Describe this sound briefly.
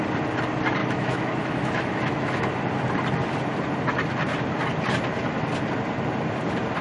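Inside a semi truck's cab while driving: a steady drone of the diesel engine and tyres on the road.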